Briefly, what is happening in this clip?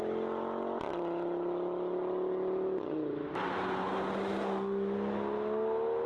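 Modified cars accelerating hard one after another. Each engine revs up in a rising sweep, and the pitch drops suddenly at each gear change.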